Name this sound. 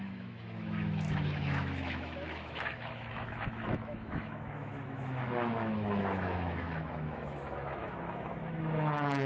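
propeller airplane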